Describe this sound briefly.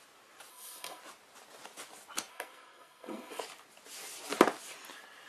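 Cardboard laptop box being handled and turned over in the hands: fingers rubbing and sliding on the cardboard in short rustles.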